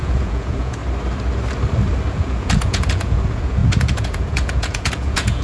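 Computer keyboard keys clicking as a password is typed, in quick runs of keystrokes starting about halfway through, over a steady low hum.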